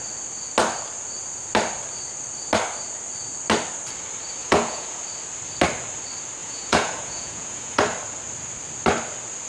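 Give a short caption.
Hammer driving nails into peeled wooden poles: a quick run of ringing blows.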